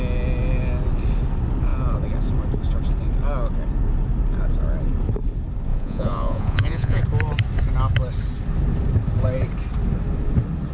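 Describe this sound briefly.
Ford F-250 pickup driving, heard from inside the cab: a steady low engine and road rumble.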